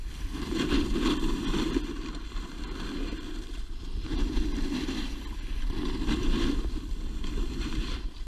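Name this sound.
snowboard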